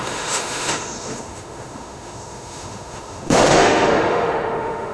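A P-200 firecracker: a short hiss as its fuse is lit, then about three and a half seconds in a single loud bang whose rumble trails off over a second or so.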